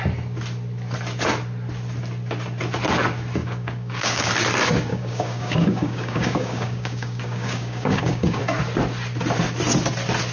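A cardboard shipping box being opened by hand: a blade slitting the packing tape, the cardboard flaps pulled open and a styrofoam lid worked loose, heard as scattered rustles, scrapes and knocks over a steady low hum.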